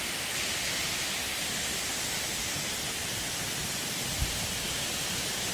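Steady, even rush of a waterfall and its cascading mountain stream. There is one soft low thump about four seconds in.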